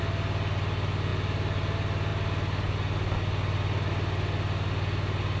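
Engine idling steadily, a deep even hum with no change in speed.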